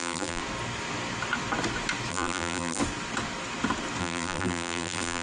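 Irregular light clicks and taps of a 3D-printed plastic airbox lid piece knocking against the airbox and engine-bay plastics as it is pushed into place by hand, the loudest click right at the end.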